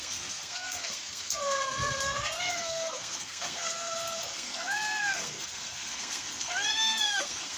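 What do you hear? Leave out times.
A tabby kitten mewing again and again, about nine short, high, arching mews.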